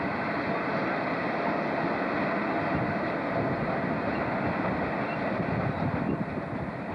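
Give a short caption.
A freight train of coal hopper wagons rolling past with a steady rumble of wheels on rail.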